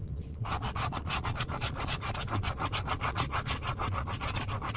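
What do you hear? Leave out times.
A coin scratching the latex coating off a scratch-off lottery ticket.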